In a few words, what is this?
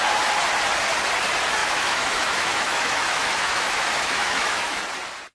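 noise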